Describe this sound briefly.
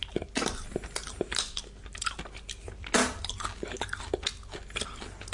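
Close-miked mouth sounds of a person eating a chocolate-topped cupcake with Smarties: chewing with irregular sharp crunches and wet clicks and smacks, a few louder ones scattered through.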